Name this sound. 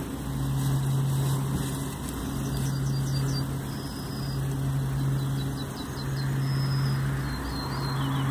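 hum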